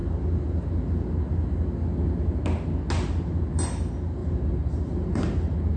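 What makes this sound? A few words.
kitchen utensils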